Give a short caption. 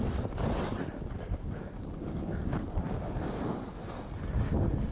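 Skis running through deep powder snow on a downhill run, with wind rushing over the GoPro's microphone.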